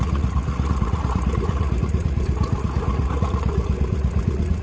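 Royal Enfield Bullet 500 cc single-cylinder engine idling with a steady, even beat, its rocker covers off for tappet adjustment.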